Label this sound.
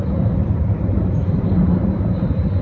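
city ambience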